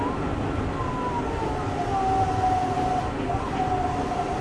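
On-board running sound of an Okinawa Urban Monorail (Yui Rail) 1000-series three-car train: a steady rumble from the rubber-tyred running gear under a thin electric traction-motor whine. The whine falls in pitch over the first couple of seconds, then holds steady.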